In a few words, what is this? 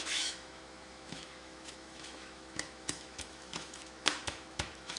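knife chopping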